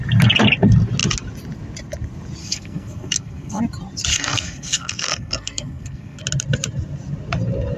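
Car cabin road noise from a slowly moving car, a steady low rumble. A cluster of light clicks and rattles comes about four to five seconds in, with a few more near seven seconds, and low voices are heard briefly at the start.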